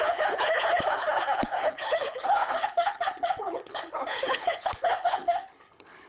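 Laughter that goes on for about six seconds, breaking off near the end, with two sharp clicks about three seconds apart.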